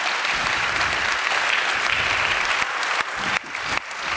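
Audience applauding, dense steady clapping that thins into scattered separate claps after about three seconds.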